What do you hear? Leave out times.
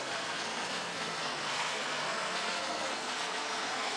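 Off-road UMM 4x4's engine running under load as the vehicle crawls over a rocky dirt bank.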